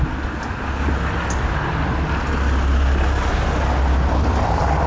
A recording near the waterfront then on place Saint Michel, a sunday in spring its usually crowded, with a flea market and peoples at cafés and restaurants. We can hear the echo of the empty place with the few people talking.
The place where I live, never sounded like that before.
Nouvelle-Aquitaine, France métropolitaine, France, 29 March, 12:30